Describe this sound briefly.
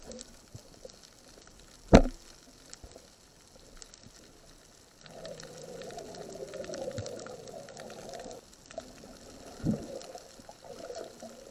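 Underwater noise picked up through a camera housing: water sloshing and bubbling, with scattered sharp knocks.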